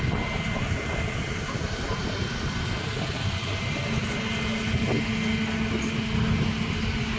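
A flatbed tow truck's engine and winch running as a car is drawn up the tilted bed: a steady low mechanical rumble, with a steady hum joining about halfway through.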